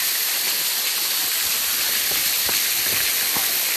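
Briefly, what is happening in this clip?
A small waterfall splashing in thin streams onto rocks and a shallow pool, a steady hiss of falling water.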